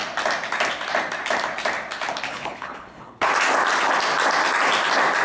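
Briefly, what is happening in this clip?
Audience applauding.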